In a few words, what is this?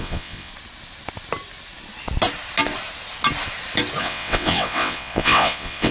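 ladle stirring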